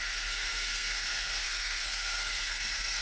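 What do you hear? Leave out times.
Railway carriage's stainless-steel toilet being flushed.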